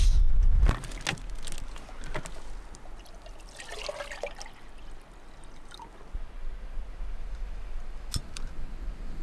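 Water poured from a large plastic jug into a Jetboil stove's cooking cup, splashing for a second or so about midway. Around it, a low rumble at the start and a few sharp clicks of the stove's plastic and metal parts being handled.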